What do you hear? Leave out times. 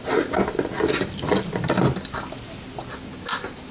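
Metallic clicks and scrapes from a Victorinox Swiss Champ pocket knife being worked against a wooden block.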